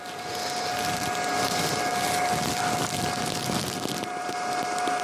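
A small machine whirs: it starts and builds over about the first second, then runs steadily with a constant mid-pitched hum tone. A few light clicks sound over it.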